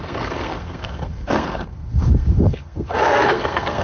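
Plastic snow shovel pushed along snow-covered paving stones, its blade scraping the pavement and shoving snow in a few uneven strokes.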